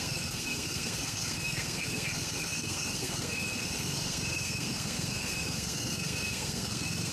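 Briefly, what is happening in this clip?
Crickets and other night insects calling in a steady, high, pulsing chorus, several voices layered together.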